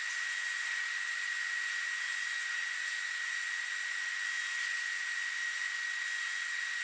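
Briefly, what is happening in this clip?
Induction heating machine running steadily while heating a saw-blade tooth for hardening: a constant hiss with a steady high-pitched whine that does not change.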